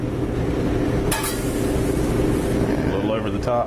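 A steady low mechanical hum, with a single sharp metallic clink about a second in as a metal spatula and skillet touch a ceramic plate, and a brief voice near the end.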